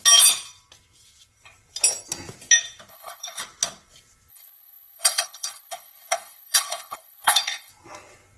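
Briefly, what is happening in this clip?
A wrench clinking and tapping against the steel injector-line nuts and fittings of a 6.5-litre turbo diesel as the lowest lines are undone: scattered sharp metal clinks.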